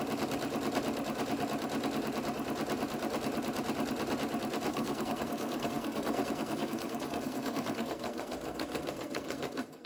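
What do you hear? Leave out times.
Electric sewing machine stitching a seam through thick quilted fabric layers.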